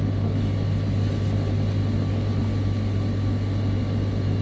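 Room tone: a steady low hum over a faint even hiss, with no distinct sound event.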